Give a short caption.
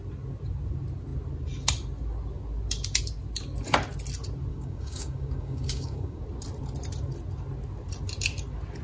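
Stainless steel links of a Leatherman multi-tool bracelet and a metal multi-tool clicking and clinking as they are handled and taken apart, in irregular sharp clicks.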